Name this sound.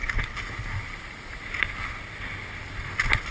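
skis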